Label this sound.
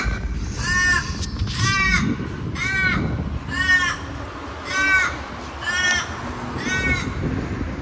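crow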